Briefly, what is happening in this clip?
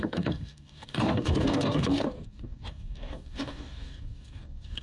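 A hooked striped bass thrashing and splashing as it is brought into a landing net, with irregular knocks and rubbing of gear.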